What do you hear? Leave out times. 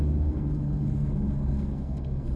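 Toyota Hilux pickup on the move, heard from inside the cab: a steady low engine and road drone with a few low hum tones.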